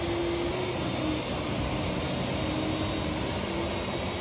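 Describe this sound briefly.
Boeing 747-8's GEnx-2B turbofan running on the ground during an operational check after an engine change.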